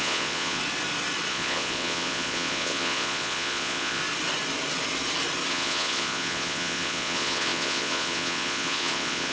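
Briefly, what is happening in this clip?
Xiaomi Mi robot vacuum running steadily, its motor and brushes making an even hum as it sweeps up oats and powder from a hard floor, with a few short clicks scattered through.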